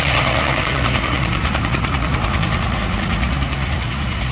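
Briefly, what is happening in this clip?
Firefighting helicopter flying overhead, its rotor chopping fast and even.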